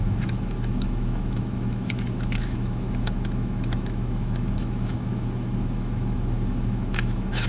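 Thin plastic protective sheet being handled and pressed onto an SSD: faint scattered crinkles and clicks, with a few sharper ones near the end, over a steady low hum.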